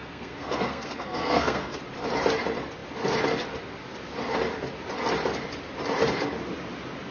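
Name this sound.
braiding machine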